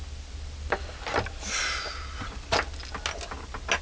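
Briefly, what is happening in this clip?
Small irregular clicks and taps of plastic 12-volt socket splitters, wires and a multitool being handled on a stone countertop.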